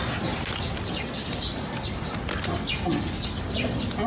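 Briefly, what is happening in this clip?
Hoof nippers snipping through a donkey's overgrown hoof wall: a series of sharp snaps.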